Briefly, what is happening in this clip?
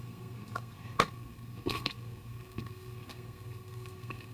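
Crunchy slime with foam beads being stretched and squished by hand, giving a few faint scattered clicks and pops.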